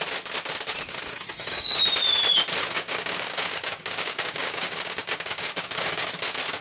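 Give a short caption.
Firework fountains from a Dancing Red Devil 'Strikeforce' selection box, hissing and crackling with rapid popping sparks.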